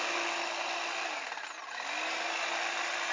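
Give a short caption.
Electric hedge trimmer running with a steady motor whine as its reciprocating blade works against the thick woody stalk of a giant weed.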